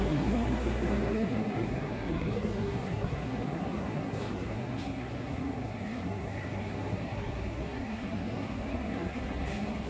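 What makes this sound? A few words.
street traffic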